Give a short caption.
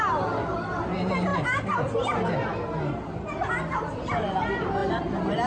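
Indistinct chatter of many visitors, with children's high-pitched voices among them.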